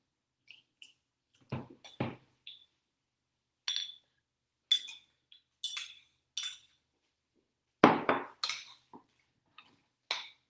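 Metal spoon clinking and knocking against a ceramic mixing bowl as guacamole is stirred, in a series of short separate clinks with a heavier cluster about eight seconds in.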